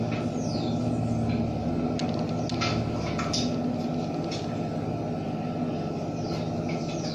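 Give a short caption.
Birds chirping with short falling whistles over a steady low hum.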